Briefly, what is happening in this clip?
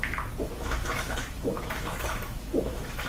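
A person gulping down a drink from a shaker bottle.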